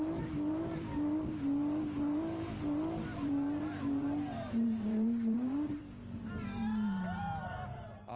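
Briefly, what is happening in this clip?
Nissan 350Z's swapped VQ35HR V6 held at high revs through a burnout, with the rear tyres spinning.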